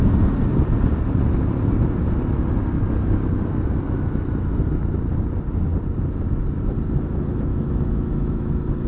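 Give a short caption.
Triumph Scrambler 900's parallel-twin engine running through an Arrow exhaust at road speed.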